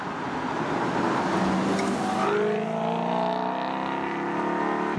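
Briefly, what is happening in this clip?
Alfa Romeo 8C Spider's 4.7-litre V8 running hard in several runs, the engine note climbing in steps through the gears, swelling and fading between runs.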